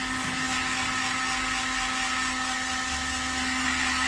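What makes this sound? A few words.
heat gun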